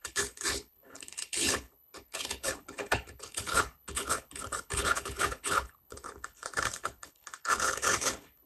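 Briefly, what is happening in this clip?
Dalgona (honeycomb sugar candy) crunching and cracking close to the microphone as it is broken and chewed: dense runs of crisp crackles.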